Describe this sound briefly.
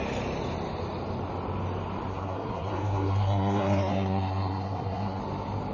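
Street traffic noise, a steady din from passing motor vehicles.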